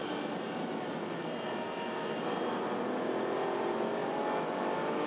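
Aston Martin Virage's V12 engine pulling under way, its pitch climbing gradually as the car gathers speed, over steady road and tyre noise.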